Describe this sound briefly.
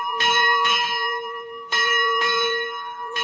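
Church bells ringing in a repeating pattern.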